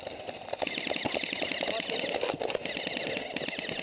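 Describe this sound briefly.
Airsoft rifle firing on full auto.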